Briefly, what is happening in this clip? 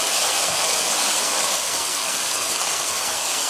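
Pheasant and vegetable stir-fry sizzling steadily in a cast-iron skillet.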